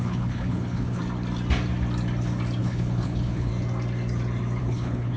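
Aquarium filter running: water trickling and dripping into the tank over a steady low motor hum. There is a single sharper knock about one and a half seconds in.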